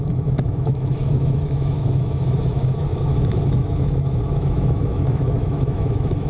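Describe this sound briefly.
Steady, loud rush of wind on the microphone, with tyre noise from a road bike descending at speed, picked up by a camera on the handlebars.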